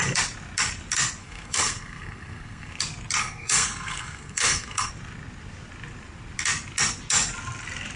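Two Beyblade Burst tops spinning against each other in a plastic stadium, their edges clashing in sharp, irregular clicks, about one to three a second, with a short lull about five and a half seconds in.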